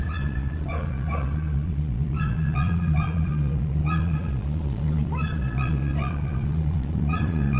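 A dog whining and yipping in short, high-pitched cries, two or three at a time, every second or two, over a steady low hum.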